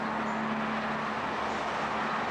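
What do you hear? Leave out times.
Two-bladed Pitts S-2 Special aerobatic biplane droning overhead.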